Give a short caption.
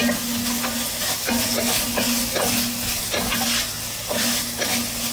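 Green beans and onion sizzling in an enamelled pot while a wooden spatula stirs and tosses them. The spatula scrapes and clacks against the pot again and again.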